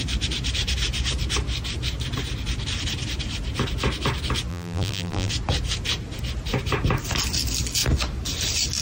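Sakura Cray-Pas Expressionist oil pastel stick rubbing over cardboard in quick, short colouring strokes, faint. In the second half the strokes come further apart and a little louder.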